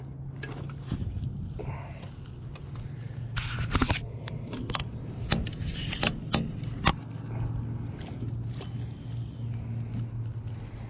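Landing net's metal handle scraping and knocking against an aluminum boat, with several sharp knocks between about three and a half and seven and a half seconds in, over a steady low hum.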